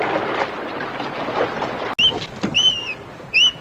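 Sea and ship ambience, then, after an abrupt cut about halfway through, a bird's short whistled chirps: three quick notes that arch up and down, repeating at intervals.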